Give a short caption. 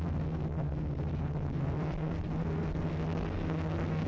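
Electric motors and propellers of a MultiWii multirotor, heard very loud from a camera riding on the craft, buzzing steadily with small shifts in pitch as the throttle changes in flight.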